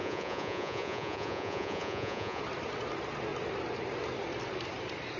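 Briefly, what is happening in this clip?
Lionel O-gauge model freight cars rolling past on metal track.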